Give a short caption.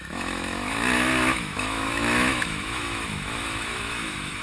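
Dirt bike engine revving up and easing off as the bike is ridden along a trail.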